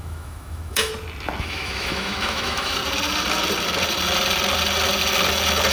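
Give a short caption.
Edison Standard cylinder phonograph starting up.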